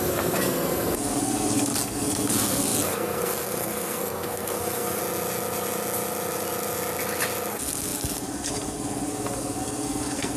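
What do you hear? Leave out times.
Steady hum of workshop machinery, with occasional light clicks and clanks of metal being handled.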